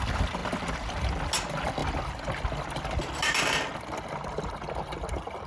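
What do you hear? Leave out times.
Water draining out of a portable sink and trickling through its corrugated plastic drain hose.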